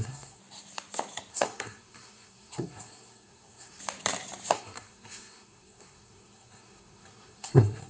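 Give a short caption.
Tarot cards being handled and dealt one at a time onto a cloth-covered table: irregular soft thumps as each card is set down.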